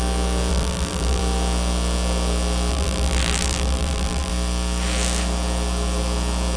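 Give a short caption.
Steady electrical mains hum in the recording.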